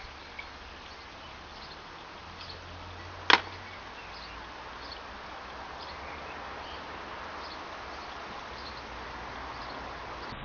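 Steady background hiss with faint, scattered high chirps and one sharp, loud click about three and a half seconds in.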